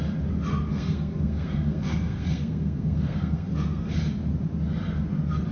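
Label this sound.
breathing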